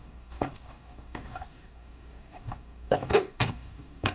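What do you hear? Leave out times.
Handling noise: scattered clicks and light knocks of objects being moved and set down.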